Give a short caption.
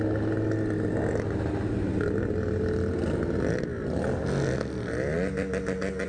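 Kawasaki Z900's inline-four engine running on the road.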